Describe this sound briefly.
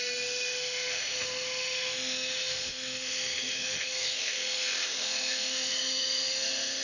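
Washing-machine motor, torn loose from its wrecked washer, running flat out with a steady whine and occasional rattles.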